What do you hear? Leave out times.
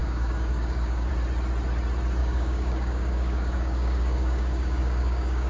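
Hürlimann tractor's diesel engine running steadily as it is driven down a steep road, a loud, even low drone heard from the driver's seat.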